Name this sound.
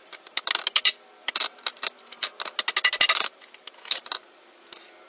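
hammer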